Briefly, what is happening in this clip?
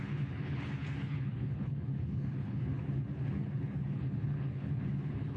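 Twenty-four Festive Drums ensemble: many large barrel drums beaten together in a loud, fast, continuous roll with a deep boom.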